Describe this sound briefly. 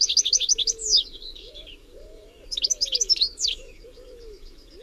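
European goldfinch (Carduelis carduelis) singing.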